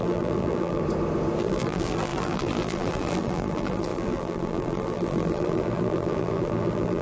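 Pickup truck driving slowly, heard from inside the cab: a steady engine and road hum, with a few light ticks about two to three and a half seconds in.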